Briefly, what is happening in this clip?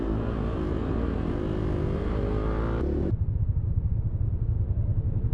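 Motorcycle engine running under way with wind rush on the microphone, its pitch rising as it pulls.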